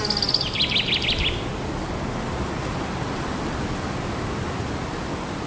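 A small songbird sings a quick run of high repeated notes that drops into a lower, louder fast trill, ending about one and a half seconds in. Under it and afterwards, steady wind noise rushes on the microphone.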